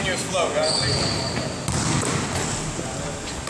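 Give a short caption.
Basketballs bouncing on a hardwood gym floor, a run of irregular sharp thuds.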